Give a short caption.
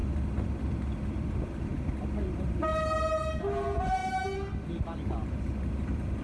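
Class 37 diesel locomotive's English Electric V12 engine running steadily under power, heard from the cab window.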